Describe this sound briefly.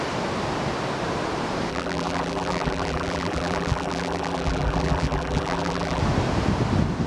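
Steady rushing of a waterfall about 200 metres high.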